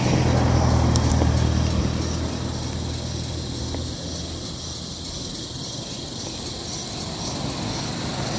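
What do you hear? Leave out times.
A chorus of cicadas keeps up a steady, high-pitched, pulsing buzz.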